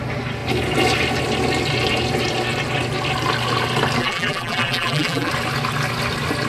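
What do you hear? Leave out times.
Toilet flushing.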